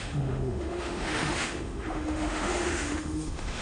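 Rubber floor squeegee pushed across a soaked rug, sweeping dirty soapy water off it in repeated wet swishes a little over a second apart.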